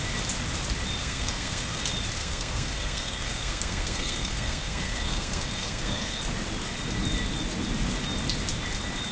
A strong thunder storm passes over the island of Bermuda in the Atlantic Ocean at 4:00am. Ten thunderbolts of varying intensity can be heard against a backdrop of falling rain and singing treefrogs. Useful for tropical sounding rain storm.
deluge, downpour, field-recording, lightning, nature, rain, rain-storm, storm, thor, thunder, thunder-storm, thunderstorm, tree-frogs, tree-frogs-singing, tropical, tropical-thunder, tropical-thunder-storm, weather